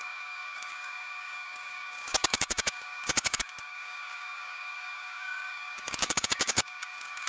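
Hand ratchet wrench clicking in three short runs of rapid, even clicks while oil pan hardware is worked at the bench.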